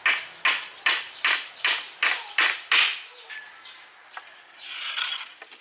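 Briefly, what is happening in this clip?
Hammer driving nails into wooden slats.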